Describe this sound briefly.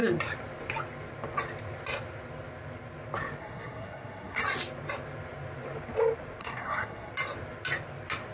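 Metal spoon stirring peas and masala gravy in a kadhai.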